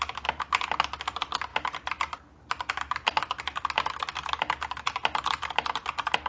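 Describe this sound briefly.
Typing on an Akko mechanical keyboard.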